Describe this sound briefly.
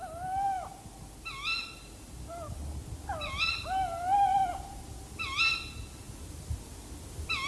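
Tawny owls giving alarm calls.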